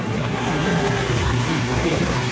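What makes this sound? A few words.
vehicle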